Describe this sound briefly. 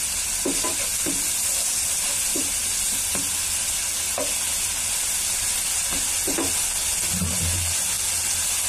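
Onion and spice masala sizzling in a non-stick pan after a splash of water, stirred and scraped with a wooden spatula, with scattered light taps of the spatula against the pan.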